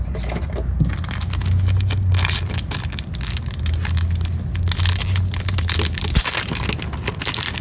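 Trading-card booster pack wrappers crinkling and tearing as packs are opened, in irregular crackly bursts, with one sharp click about six seconds in.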